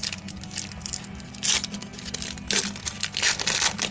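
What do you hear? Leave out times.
Plastic wrapper of a trading-card pack crinkling and tearing as it is ripped open and handled, in short scratchy bursts.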